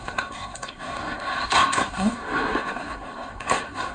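Cardboard box being opened by hand: rustling and scraping of the lid and tabs, with a sharp snap nearly two seconds in and a smaller one near the end.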